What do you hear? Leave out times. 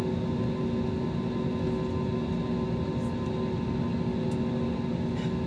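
Airliner's jet engines running at taxi power, heard inside the cabin: a steady rumble with several steady whining tones.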